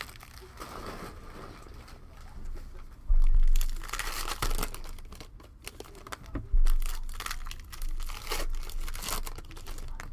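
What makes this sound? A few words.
card pack wrapper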